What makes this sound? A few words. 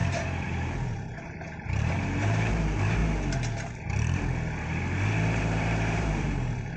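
tractor engine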